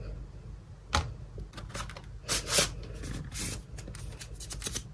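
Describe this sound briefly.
Paper and cardboard packaging being handled, with scattered short rustles and crackles.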